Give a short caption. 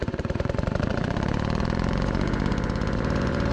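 An engine sputters with a quick, irregular run of loud pops.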